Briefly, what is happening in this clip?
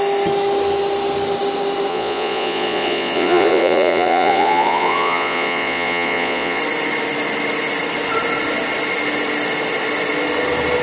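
Automatic belt sanding and grinding machines running, abrasive belts grinding metal pot bodies over a steady motor hum.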